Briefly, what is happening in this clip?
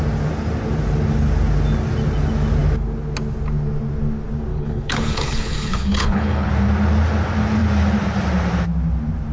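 A low mechanical hum that slowly wavers up and down in pitch.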